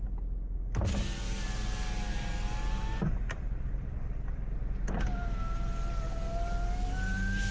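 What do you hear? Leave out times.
Kia Morning's power window motor whining in three separate runs, its pitch wavering as the glass travels, with a sharp clunk as the glass stops.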